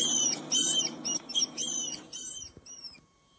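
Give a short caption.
Rats or mice squeaking.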